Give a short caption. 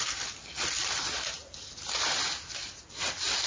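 Irregular bursts of rustling and scraping from a thin throwing cord being handled and pulled over a tree branch.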